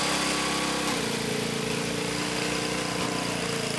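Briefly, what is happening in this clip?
1962 Snow Bird S-262 snowblower's engine running steadily while the machine throws snow.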